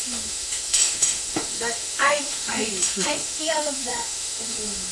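Pork belly and bacon sizzling on a tabletop grill, a steady hiss throughout, with a few sharp clicks of chopsticks and utensils on dishes about a second in.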